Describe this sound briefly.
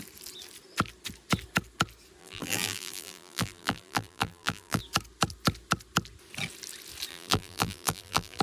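Meat cleaver chopping raw fish into mince on a wooden log chopping block.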